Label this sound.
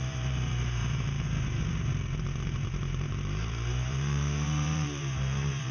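dirt bike engine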